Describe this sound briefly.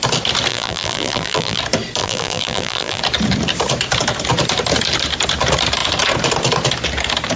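Many computer keyboards being typed on at once, a dense, continuous clatter of key clicks that starts abruptly out of silence.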